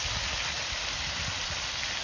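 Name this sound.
mortar and pestle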